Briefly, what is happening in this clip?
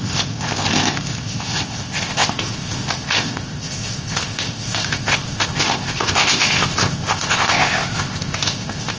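A square of origami paper being folded and creased by hand.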